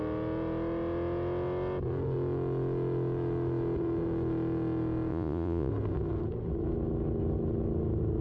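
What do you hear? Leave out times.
Straight-piped LS3 V8 of a 5th-gen Camaro on long-tube headers and a true dual exhaust, heard at the tailpipes.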